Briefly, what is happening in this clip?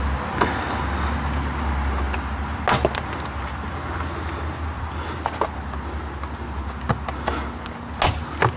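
Plastic push-pin retainers on a Jeep Wrangler grille snapping into place as they are pressed in.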